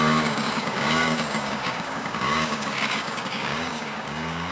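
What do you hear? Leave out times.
Small engine of a child's youth ATV running and being worked on the throttle.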